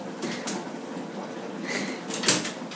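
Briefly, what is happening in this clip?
A dog's claws scratching and tapping on the rim of a bathtub as it stands with its front paws up on the edge: scattered short clicks.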